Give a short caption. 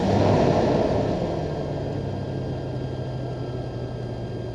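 An engine running steadily.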